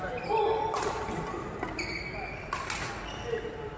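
Sharp cracks of badminton rackets hitting a shuttlecock: one about a second in and two close together near three seconds.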